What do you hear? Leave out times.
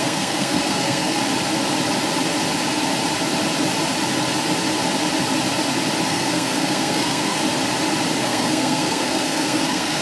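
Aircraft engine noise inside the cabin in flight: a steady, loud drone under a constant rush of hiss.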